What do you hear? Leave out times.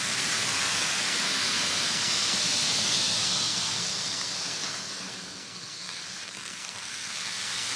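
Ocean drum.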